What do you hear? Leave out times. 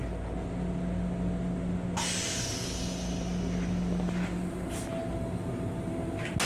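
Toilet flush on a Long Island Rail Road M7 railcar.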